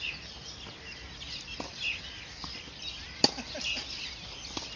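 Tennis ball being struck with rackets and bouncing during a rally: a few sharp, separate pops spaced a second or so apart, the loudest about three and a half seconds in. Birds chirp faintly in the background.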